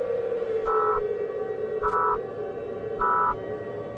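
A siren winding down, its single tone falling slowly in pitch. Over it come three short buzzy data bursts about a second apart, in the pattern of an EAS end-of-message code.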